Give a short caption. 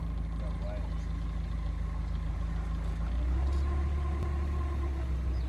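Vehicle engine idling steadily.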